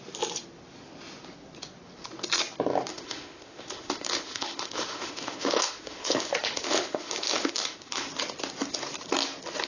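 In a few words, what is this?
paper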